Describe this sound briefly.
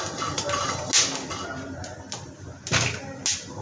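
A spatula scraping and knocking round a kadhai (wok) as peanuts are stirred while roasting, the nuts rattling across the pan.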